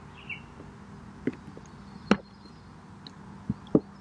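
A few short, sharp plastic clicks and crackles from a plastic dish-soap bottle being squeezed over a cup, the loudest about halfway through. Birds chirp faintly in the background.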